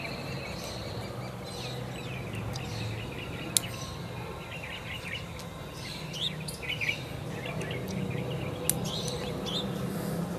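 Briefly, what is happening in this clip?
Birds chirping in the background, with a couple of sharp clicks from a rotary pellet magazine being loaded and turned by hand.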